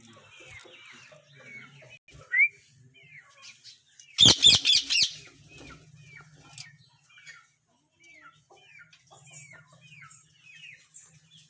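Indian ringneck parakeets calling: a steady run of short chirps, a single loud call about two and a half seconds in, and a burst of about five loud calls in quick succession around four and a half seconds in.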